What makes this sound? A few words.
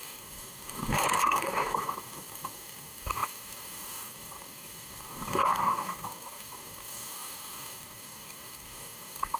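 scuba bubbles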